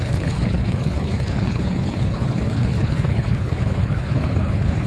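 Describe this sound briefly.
Motorcycles, cars and pickups passing in a steady stream of traffic. Their engines blend into a continuous, loud, low drone with no gaps.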